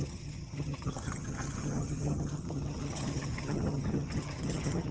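Mountain bike descending a dirt forest trail at speed: wind buffeting the camera microphone over the rumble of the tyres on the trail, with frequent short knocks and rattles from the bike over bumps.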